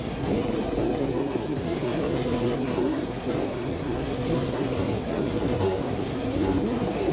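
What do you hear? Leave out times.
Factory machinery running continuously: a steady mechanical din with a low hum under it.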